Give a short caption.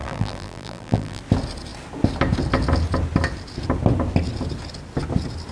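Marker pen writing on a whiteboard: faint, irregular taps and scratchy strokes as the letters are formed.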